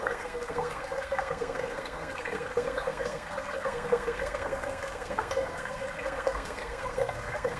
Ottange, France - A singing pipe
In an underground mine, the sound of a singing pipe, water is flowing inside.